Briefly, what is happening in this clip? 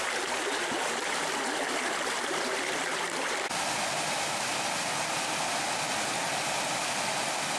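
Shallow river running over rocks and small rapids, a steady rush of water with some gurgling.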